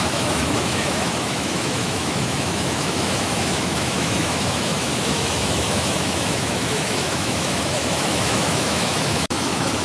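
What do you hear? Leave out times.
A swollen, muddy river in flood rushing fast: a steady, loud rush of water noise.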